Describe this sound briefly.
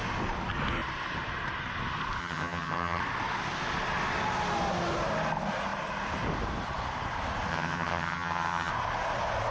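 Road traffic, cars and trucks, passing close by on a busy multi-lane road, mixed with steady wind rushing over the microphone of a camera mounted on a moving bicycle.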